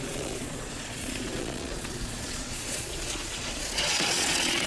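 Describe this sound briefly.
Metal grill spatulas scraping and sliding across the cooking grate of a Weber kettle grill as a meatloaf on parchment is turned.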